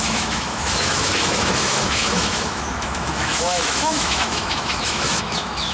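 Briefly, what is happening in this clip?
A few short scraping and rustling strokes of a broom over a straw-strewn concrete stable floor.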